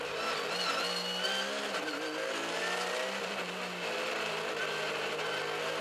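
Porsche Carrera Cup race car's flat-six engine heard from inside the cockpit at racing speed, its pitch climbing under acceleration and dropping on lift-off and gear changes.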